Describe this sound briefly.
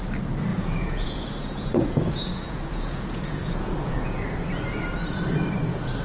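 Red wine poured from a clay jug into a small glass.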